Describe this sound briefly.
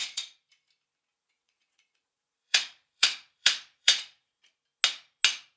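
Blacksmith's hand hammer striking hot steel at the anvil, partly on a bolted guillotine-style tool's top die, while a tenon is forged on a bar.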